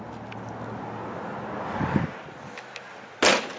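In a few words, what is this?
throat clearing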